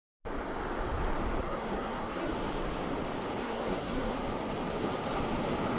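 A steady rushing noise with a fluctuating low rumble, cutting in suddenly under half a second in after dead silence.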